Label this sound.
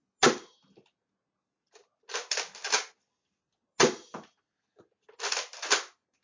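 toy dart gun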